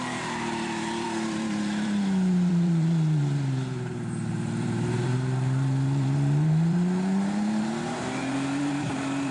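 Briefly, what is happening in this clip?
Ford AU Falcon's engine revving hard through its automatic gearbox during a burnout, over the steady hiss and squeal of spinning rear tyres.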